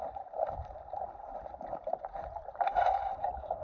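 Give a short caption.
Water gurgling and sloshing around the camera, with irregular knocks and low rumbles that swell and fade.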